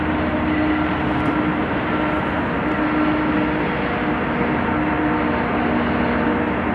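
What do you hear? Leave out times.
Diesel locomotive running, a steady drone with several held tones over a rumbling noise.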